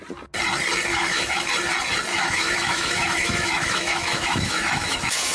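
Rock sugar melting in a little oil in an iron wok, sizzling and crackling as it is cooked into caramel (sugar colour); the sizzle starts suddenly about half a second in and turns hissier near the end.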